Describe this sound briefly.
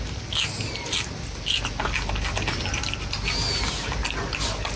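Young monkeys chewing and biting crisp green vegetables: faint, irregular crunches and small clicks.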